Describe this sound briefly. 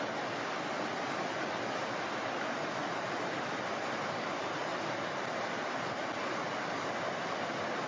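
Steady rush of a fast-flowing mountain stream.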